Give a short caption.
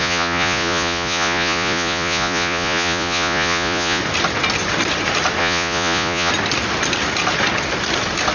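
Automatic wire mesh weaving machine running: a steady, dense metallic clatter of rapid clicks and rattles.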